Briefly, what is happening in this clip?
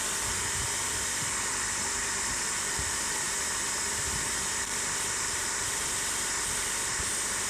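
Power tool running steadily with a high hiss.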